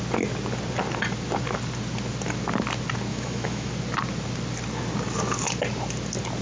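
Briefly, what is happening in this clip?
Close-miked biting and chewing of a chocolate-coated vanilla ice cream bar: the frozen chocolate shell crunching in short, irregular clicks between softer mouth sounds, over a faint steady low hum.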